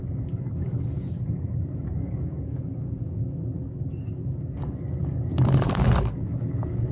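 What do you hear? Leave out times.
Steady low rumble of a car's engine and tyres heard from inside the cabin while driving.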